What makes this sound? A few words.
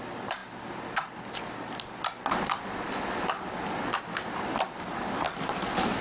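slime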